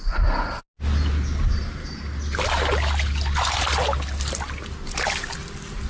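Small splashes of river water as a perch is let go from the hand back into the river, the loudest about three and a half seconds in, with a couple of lighter splashes around it.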